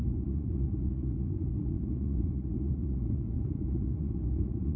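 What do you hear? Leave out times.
Steady cabin rumble of a Boeing 737-800 airliner, with the drone of its engines and air noise heard from inside the passenger cabin. It holds an even, unchanging level, with faint steady tones above the low rumble.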